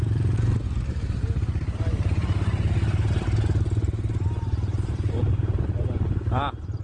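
Motorcycle engine running at a steady pace while riding, with other motorcycles passing close by.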